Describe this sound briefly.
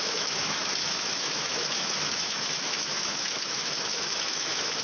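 Heavy rain falling steadily on a wet road and into puddles, a dense, even hiss.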